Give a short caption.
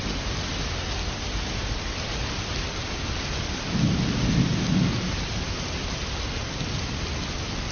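Steady rain hiss with three low rolls of thunder swelling and fading.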